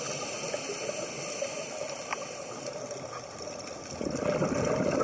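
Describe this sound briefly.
Scuba diver breathing through a regulator underwater.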